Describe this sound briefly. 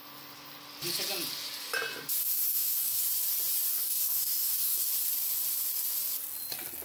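Sliced button mushrooms sizzling in hot oil in a non-stick pan while a wooden spatula stirs and scrapes them.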